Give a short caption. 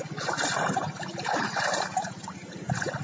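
Shallow pond water splashing and sloshing in irregular bursts as hands dig through the muddy bottom and legs wade.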